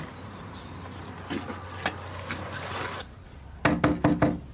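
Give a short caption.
A fist knocking on a door in a quick run of about six knocks.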